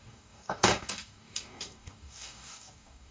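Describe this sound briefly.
Light lattice model-bridge girder part being picked up and handled on a worktop.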